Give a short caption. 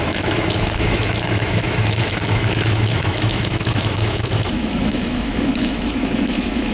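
N-scale Minitrix V 160 model diesel locomotive and freight wagons running along the track, with a rapid irregular clicking of wheels on rail and a low motor hum.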